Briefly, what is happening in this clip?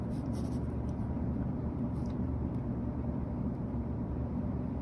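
Pencil scratching on sketchbook paper.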